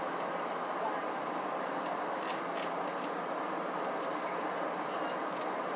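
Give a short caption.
Steady cabin noise of a Boeing 737-700 in descent, heard from a window seat: the even rush of airflow and the hum of its CFM56 turbofans.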